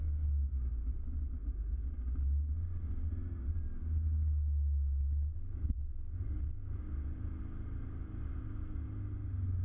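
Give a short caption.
Toyota Hilux Vigo's engine pulling through soft sand, revving up and easing off several times, over a heavy low rumble.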